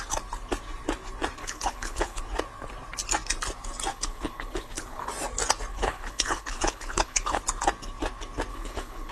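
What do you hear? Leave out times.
Close-miked chewing of pickled green peppers: wet, crunchy bites and mouth clicks, with the occasional chopstick scrape against the plate.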